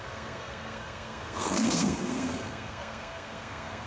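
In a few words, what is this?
sensor cable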